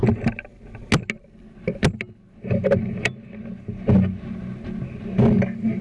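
Two shotgun shots about a second apart at a flushing rooster pheasant, followed by heavy rustling and rumbling handling noise as the hunter moves through tall dry grass.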